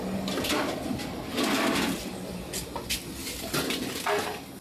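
Street-food stall bustle: scattered clinks and knocks of aluminium bowls and utensils over steady street noise, with a louder rush of noise about two seconds in.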